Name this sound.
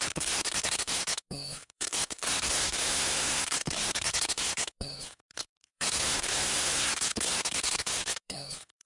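static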